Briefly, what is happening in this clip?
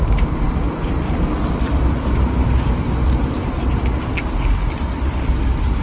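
Cat crunching dry kibble, with a few sharp crunches, over a steady outdoor background of low rumble and a constant high hiss.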